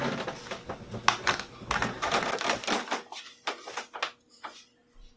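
A quick, irregular run of sharp clicks and taps, dense at first, then thinning to a few single clicks and stopping about four and a half seconds in.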